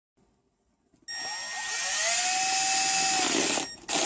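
Power drill starting about a second in, its motor whine rising and then holding steady as the bit bores through a shoe. It stops just before the end.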